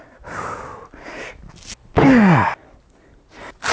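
A man taking a few sharp breaths as he psyches himself up to break a concrete paver by hand, then letting out one loud martial-arts yell that falls steeply in pitch and cuts off abruptly.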